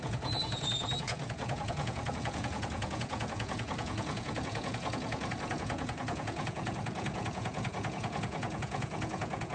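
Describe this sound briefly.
Small steam launch engine running steadily with a rapid, even mechanical clatter.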